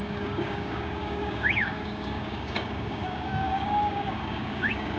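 Diesel engines of a Volvo EW130 wheeled excavator and farm tractors running steadily while the excavator loads soil into a tractor trolley. Two short high chirps come through, and there is a single click in the middle.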